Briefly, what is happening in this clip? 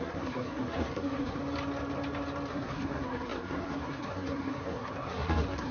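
HEN RBM-S tractor-mounted rotary stone crusher at work in stony soil: a steady mechanical grinding with a whine from the drive as the rotor breaks up stones and earth. A few sharp knocks stand out.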